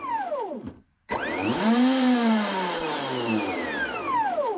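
Scorpion 4035 800 kV brushless outrunner motor, a helicopter motor fitted in an RC boat, spun out of the water. Its whine, several pitches together, falls as it winds down and cuts out about a second in. A throttle blip then brings it up quickly, followed by a long falling whine as it coasts down.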